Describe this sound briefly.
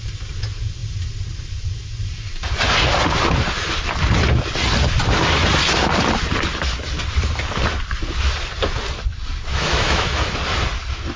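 Rustling of bags, a foam sleeping mat and fabric, with scattered knocks, as bedding is handled and laid out on a wooden plank bunk.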